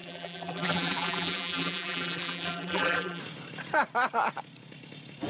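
A felled tree crashing onto a glass greenhouse: a sudden loud crash of breaking glass about half a second in that fades over about two seconds. Short shouts follow near three and a half seconds in, and near the end a chainsaw starts running.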